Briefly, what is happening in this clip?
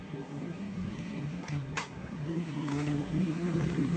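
Epson L3110 inkjet printer printing a page.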